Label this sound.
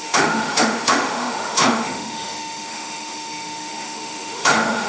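knocks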